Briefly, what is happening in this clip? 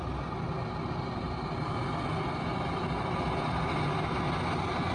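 Steady rushing noise of a handheld gas torch flame heating a cast iron piston for welding.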